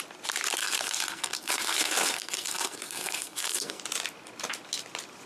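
Foil wrapper of a Pokémon trading card booster pack crinkling as it is torn open, dense for about three seconds with another short crinkle about three and a half seconds in, then a few light clicks as the cards are handled.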